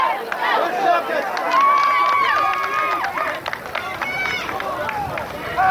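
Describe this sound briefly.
Crowd at a football game: many voices shouting and cheering at once, overlapping without any single clear speaker.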